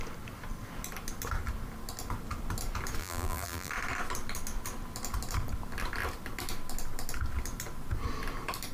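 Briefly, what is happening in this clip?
Computer keyboard and mouse clicking in scattered, irregular strokes, the pattern of shortcut keys rather than steady typing, with a few dull low thumps.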